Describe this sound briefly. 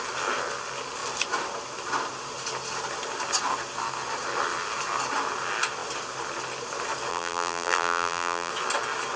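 Steady hiss with scattered small clicks and rustles, typical of a handheld camcorder's own noise and handling.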